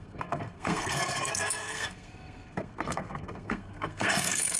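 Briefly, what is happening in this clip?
Cordless screwdriver whirring in three short bursts as it backs screws out of the snare drum's hardware, with small metal clicks and clinks of the parts between the bursts.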